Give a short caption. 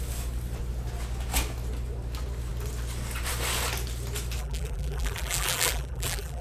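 Foil trading-card packs and a cardboard box being handled.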